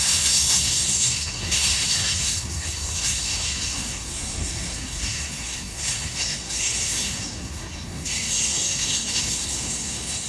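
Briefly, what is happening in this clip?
Freight train cars' steel wheels squealing against the rails as they roll through a curve, with high steady squeals over a low rolling rumble.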